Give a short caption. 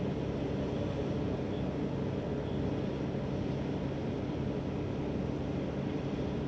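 Fire apparatus engines running steadily with a low hum under them, as water is pumped onto the burning yachts.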